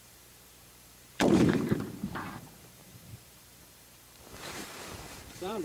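A single shot from a Springfield Trapdoor Model 1884 rifle in .45-70, about a second in, its report echoing and trailing off over about a second.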